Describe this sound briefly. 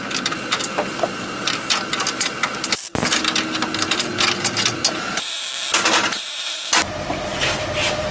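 Hand tools working bolts on a car's radiator support: a run of clicks, rattles and metal knocks, with abrupt breaks between short stretches.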